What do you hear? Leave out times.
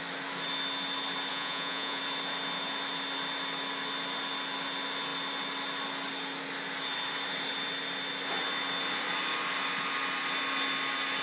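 Magnetic drill boring into a steel plate.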